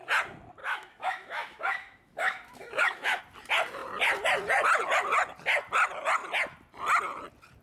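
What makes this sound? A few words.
dog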